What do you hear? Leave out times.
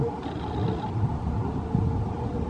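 Steady low rumble of a small ride boat running along a guided water channel.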